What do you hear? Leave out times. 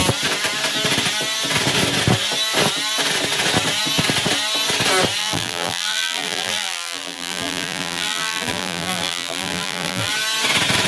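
Electric rotary hammer with a chisel bit hammering old plaster off a brick wall. It runs continuously with a few brief pauses.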